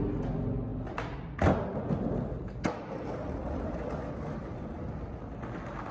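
Skateboard wheels rolling on rough concrete, with three sharp clacks of the board about one, one and a half and two and a half seconds in, the middle one loudest.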